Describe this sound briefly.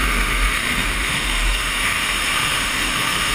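Wind rushing over the microphone of a drift trike speeding down an asphalt road, along with the steady hiss of its wheels on the pavement.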